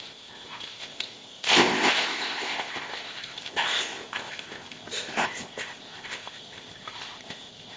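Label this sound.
water splashing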